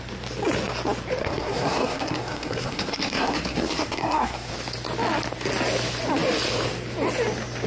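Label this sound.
puppies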